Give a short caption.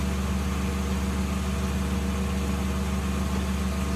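The engine powering a Foley Belsaw M-14 circle sawmill runs at a steady speed.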